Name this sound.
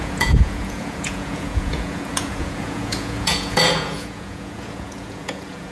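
cutlery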